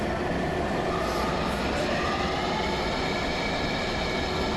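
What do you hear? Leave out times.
Tokyu 5050 series underground train (formation 5177F) running in a tunnel: a dense rumble of wheels and motors under the high whine of its Hitachi IGBT-VVVF traction inverter, several tones that glide down in pitch and later sweep up again. This is the unusual motor sound that sets this unit apart from other 5050 series trains.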